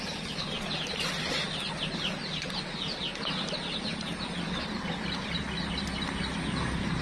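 Birds chirping in a quick, continuous run of short downward-sliding notes, over a steady high whine that stops about six and a half seconds in. Two light clicks come around two and a half and three and a half seconds in.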